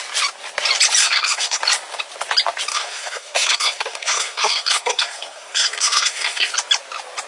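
A cardboard box being unpacked: packing tape and cardboard cut and torn open, then foam packing and a plastic bag handled as a compact MIG welder is lifted out. It is a dense run of scratchy crackles, rubs and squeaks with brief pauses.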